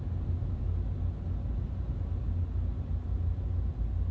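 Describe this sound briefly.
Ryko Voyager II rollover car wash gantry running right beside the car, heard from inside the cabin as a loud, steady low rumble with no breaks.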